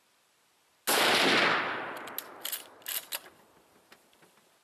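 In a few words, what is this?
rifle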